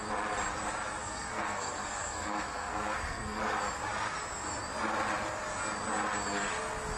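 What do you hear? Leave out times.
Electric 450-size RC helicopter (HK-450 PRO V2) flying aerobatics overhead. Its motor and rotor give a steady whine.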